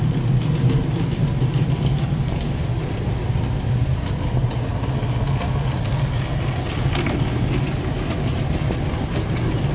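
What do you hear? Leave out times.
Aristo-Craft G-scale 0-4-0T locomotive and coaches running on brass track: a steady low drone of the motor and wheels, with light irregular clicking of the wheels on the rails.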